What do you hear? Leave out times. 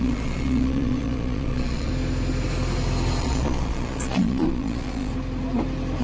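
JCB 3DX backhoe loader's diesel engine running steadily under digging load, with sharp clanks and knocks as the backhoe bucket scrapes and breaks out soil and stones.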